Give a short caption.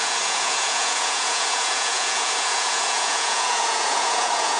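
Corded electric drill boring holes through a visor mold.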